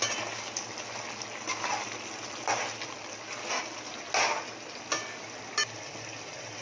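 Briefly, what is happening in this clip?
Chicken cooking in oil and gravy in a metal pot with a steady sizzle while a metal spoon stirs it, giving several sharp clinks of spoon on pot.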